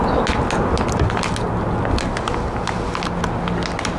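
Plastic and foil candy wrapper crinkling and crackling as hands tear open a small pouch on the package and handle it: irregular sharp clicks, thinning out in the second half.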